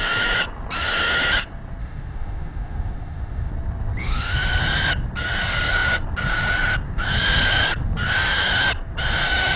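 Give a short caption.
Peregrine falcon giving harsh, drawn-out calls.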